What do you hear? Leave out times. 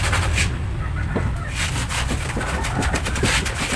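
A hand tool scraping and rubbing along the edges of a wooden rack top, in runs of quick strokes with a few short pauses.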